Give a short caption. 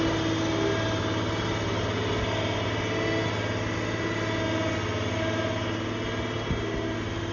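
Loader tractor's engine running steadily as it tows a chained-on cement mixer trailer over gravel, with a few sharp knocks along the way.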